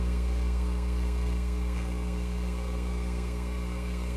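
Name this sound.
mains hum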